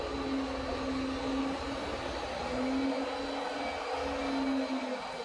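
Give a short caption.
Steady running of the milk-cooling and ventilation machinery in a dairy's chiller room.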